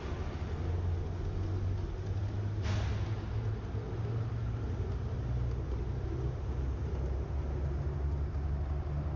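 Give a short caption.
Ride-on live-steam garden railway train running along the track: a steady low rumble from the wagons rolling on the rails.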